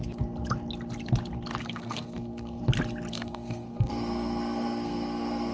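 Peeled potatoes being washed by hand in a bowl of water: irregular splashing and sloshing with a few sharp knocks. About four seconds in it cuts off abruptly to a steady low hum.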